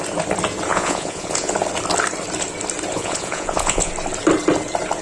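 Water with rice and mushrooms boiling in an open aluminium pressure cooker, bubbling steadily, while a wooden spatula stirs through it.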